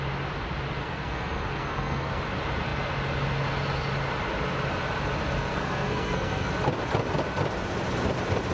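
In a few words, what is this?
diesel locomotive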